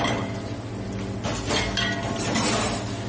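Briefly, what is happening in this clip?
Metal ladle stirring and scraping in a stainless steel pot of hot oil on a gas burner, clinking against the pot.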